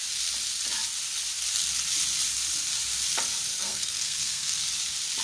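Grated coconut and sugar sizzling in a non-stick frying pan as a spatula stirs it, with a few sharper scrapes of the spatula against the pan. The sugar has melted and the filling is turning sticky.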